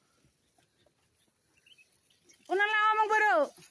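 A person's voice: one drawn-out, high-pitched call lasting about a second, near the end, rising at the start and falling away at the close.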